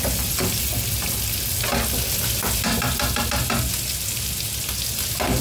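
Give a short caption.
Steaks frying in butter in a frying pan, a steady sizzle throughout. Scattered sharp clicks and knocks come from the pan and the meat being handled.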